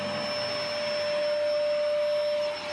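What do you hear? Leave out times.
Wood lathe running with a steady motor whine while rough sandpaper, held by hand against the spinning ash bowl, hisses on the wood.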